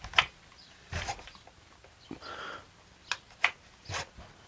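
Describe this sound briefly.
Husqvarna 359 chainsaw's recoil starter rope pulled by hand against compression, the engine not firing: a few short, quiet pulls and knocks as the 60 cc engine is turned over to show that it has plenty of compression.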